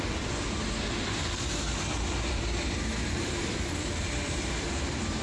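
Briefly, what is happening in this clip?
Steady city traffic noise on wet streets, with a deep, continuous rumble.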